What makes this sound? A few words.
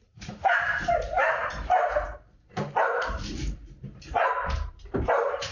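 dog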